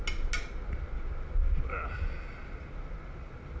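Two sharp knocks about a quarter second apart as a glass piece is knocked off a steel blowpipe, then a brief tone about two seconds in, over a low steady hum.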